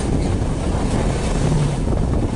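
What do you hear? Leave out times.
Wind rushing over the microphone with the steady rumble of a moving passenger train, heard from an open coach door.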